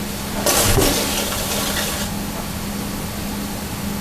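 Electric potter's wheel running with a steady low hum while hands work a wet clay bowl on it. Just before a second in there is a short rush of noise ending in a click.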